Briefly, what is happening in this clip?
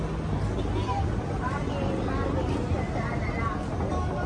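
Crowd chatter on a busy street with a truck engine running.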